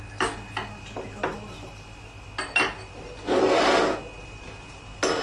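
Crockery and a metal slotted spoon handled on a wooden table: a few light clinks and knocks, then a longer scrape about three seconds in and a shorter one near the end.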